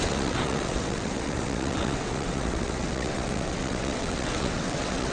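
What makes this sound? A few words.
ocean surf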